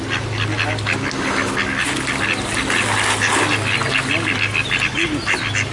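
Mallard ducks quacking, many short calls in quick succession, over a steady low hum.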